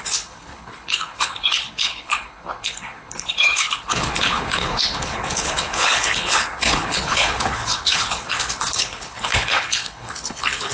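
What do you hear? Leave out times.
Close-miked eating of crispy fried chicken: irregular crunches and crackles of the fried skin under bites, mixed with wet chewing.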